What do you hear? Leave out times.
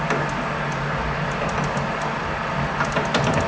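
Metal parts and hand tools being worked on an upturned snowblower's friction-disc drive: quick runs of clicking and rattling.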